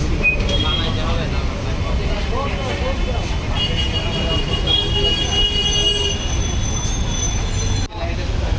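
Busy street background: a steady low traffic rumble with people talking in the background. A high-pitched squeal rises out of it for a couple of seconds around the middle, and the sound briefly drops out near the end.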